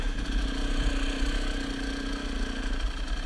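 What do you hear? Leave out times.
KTM dirt bike engine running at low speed, with a heavy low rumble on the helmet-mounted camera's microphone.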